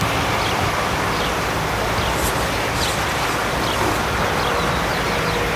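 Steady outdoor background noise with a low rumble, and faint short high chirps now and then.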